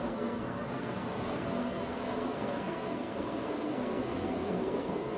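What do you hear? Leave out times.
Canal tour boat's motor running steadily with water and hull noise.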